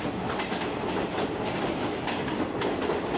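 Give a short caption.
R46 subway train pulling out of an elevated station, with a rising whine as it starts off.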